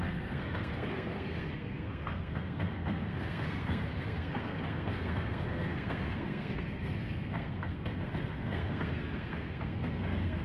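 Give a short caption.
Freight cars of a passing Ferromex train rolling by close at hand: a steady, loud rumble of steel wheels on the rails with the clickety-clack of wheels passing over rail joints.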